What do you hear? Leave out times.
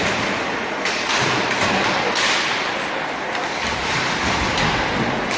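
Ice hockey play: skates scraping the ice with scattered sharp clacks and thuds of sticks, puck and bodies against the boards.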